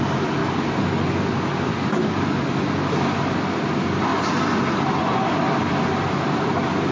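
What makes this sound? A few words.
racquetball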